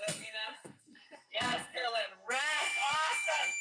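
A person's voice with pitched, gliding syllables in several bursts, joined in the second half by a thin steady high tone.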